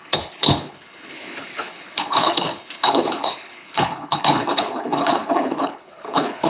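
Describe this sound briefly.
Steel parts of a trailer wheel hub clinking and clicking as they are handled and fitted: bearings, nut and washers set down on the bench and worked onto the hub, in many short metallic ticks and rattles.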